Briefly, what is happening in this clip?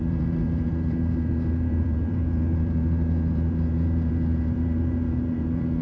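Boeing 737-900ER cabin noise during the climb after takeoff: the CFM56-7B turbofans' loud, steady drone heard from a seat over the wing.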